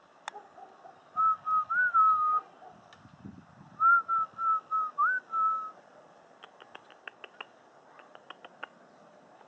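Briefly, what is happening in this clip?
Clear whistled notes in four short phrases, each a few held tones with small upward flicks.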